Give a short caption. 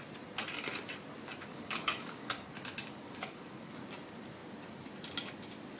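Plastic Lego bricks clicking and clattering as they are handled and pressed onto a model: faint, irregular clicks.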